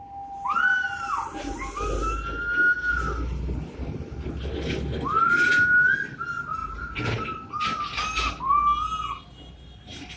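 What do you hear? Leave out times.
Whistling: a string of long, gliding notes rising and falling in a wavering tune.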